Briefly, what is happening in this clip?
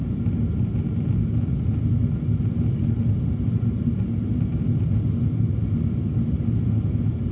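Boeing 777-300ER cabin noise in flight, heard from inside the cabin: a steady, even rumble of engines and airflow with a low hum that does not change.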